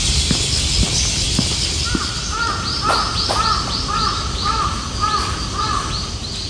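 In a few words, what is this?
crow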